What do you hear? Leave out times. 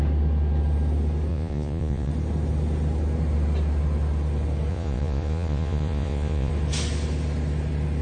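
Flatbed tow truck running on the road, a steady low engine drone under road and wind hiss.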